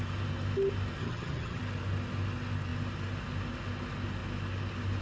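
A Lightning plug clicks into an iPhone's charging port, and a short single beep sounds about a second later, over a steady low background hum.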